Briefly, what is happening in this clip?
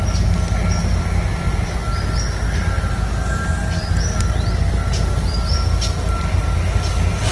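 Outdoor rural ambience: birds chirping in short repeated calls over a steady low rumble.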